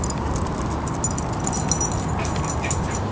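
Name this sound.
metal jingling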